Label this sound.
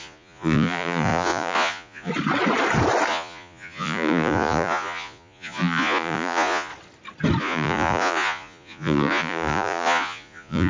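water splash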